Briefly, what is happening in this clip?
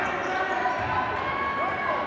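A basketball bouncing on a hardwood gym floor during live play, with indistinct voices of players and spectators echoing around the gym.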